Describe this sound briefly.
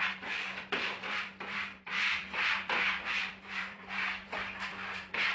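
Wallpaper brush swept quickly back and forth over freshly pasted wallpaper to smooth it onto the wall: a long run of scratchy brushing strokes.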